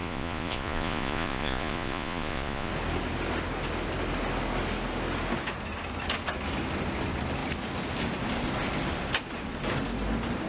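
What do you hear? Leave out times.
Vintage heritage tramcar running on street rails, heard from inside the cab: a steady low rumble of wheels and motors with occasional sharp knocks.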